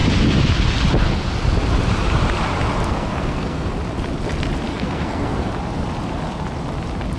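Wind rumbling across the microphone of a rider moving on an e-bike through steady rain, with the rain noise over it.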